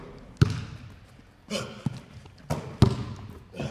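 A basketball bouncing on a hardwood gym floor: several sharp, unevenly spaced bounces that echo in the large hall.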